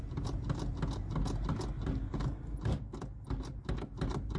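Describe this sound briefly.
Hand work on a van's clutch pedal assembly under the dashboard: a busy run of small metallic clicks and rattles over a steady low hum.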